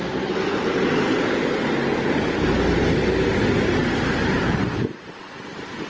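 City bus engine and wet-road traffic as a bus drives off, a steady rush of engine and tyre noise over the wet road. The sound drops suddenly about four and a half seconds in.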